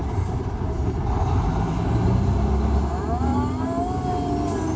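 Fire truck engine and drivetrain running on the road, heard from inside the cab, a heavy steady rumble. From about three seconds in, a whine rises in pitch as the truck pulls.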